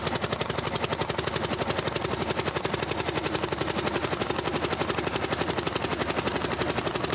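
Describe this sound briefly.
Orsi Argo hot-bulb tractor's single-cylinder two-stroke engine working at full throttle under plough load, its exhaust firing in a fast, even stream of loud pops.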